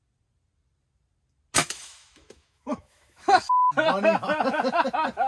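A single sharp gunshot about one and a half seconds in, fired at a can target, followed about two seconds later by a brief beep and a voice shouting in excitement.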